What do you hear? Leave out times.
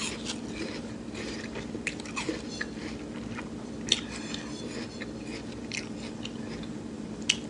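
Raw apple being bitten and chewed close to the microphone: faint, irregular crunching and wet chewing.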